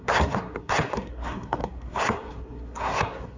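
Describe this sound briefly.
Cleaver chopping a potato into cubes on a cutting board: a string of sharp, irregular knocks of the blade through the potato onto the board.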